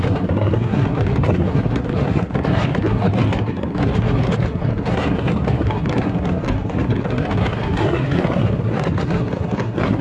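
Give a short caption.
Wind buffeting the microphone held out of a moving passenger train, over the steady running rumble of the train on the track.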